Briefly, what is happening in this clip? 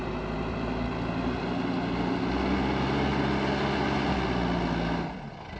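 Mahindra backhoe loader's diesel engine working hard as it pushes and levels soil with its front bucket. Its pitch rises and falls with the throttle and drops off briefly several times.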